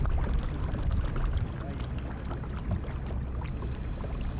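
Water lapping and splashing beside a fishing kayak, with small scattered clicks and knocks over a low rumble; a little busier in the first second or so.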